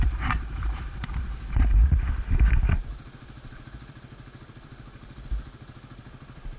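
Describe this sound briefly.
Yamaha WR250R's single-cylinder engine running as the dirt bike rides a gravel trail, with surges of throttle.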